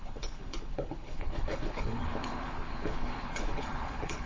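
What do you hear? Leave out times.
A small blade cutting a wetted resin part off its casting block: repeated scraping strokes with irregular small clicks and ticks.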